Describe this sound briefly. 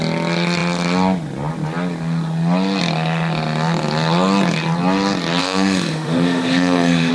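Engine of a Hangar 9 Extra 300 radio-controlled aerobatic model plane flying overhead.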